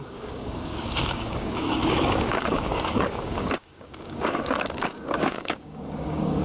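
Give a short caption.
Footsteps pushing through tall grass and brush.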